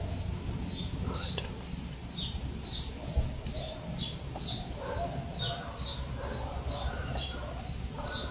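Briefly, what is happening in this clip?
A bird calling over and over.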